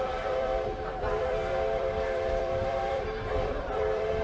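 A restored 1912 steam locomotive's whistle sounds a chord in three long blasts with short breaks between them, over the low rumble of passenger coaches rolling past.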